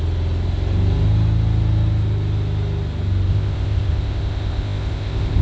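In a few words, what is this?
car engine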